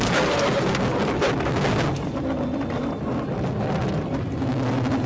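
Car engine droning steadily under a loud rush of wind and blowing snow, heard from inside a car driving through a blizzard.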